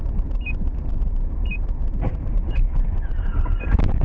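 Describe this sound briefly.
Dashcam recording from inside a moving car.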